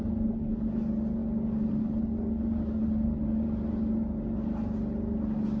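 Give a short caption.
Jet ski engine running at a steady pitch while under way on the water.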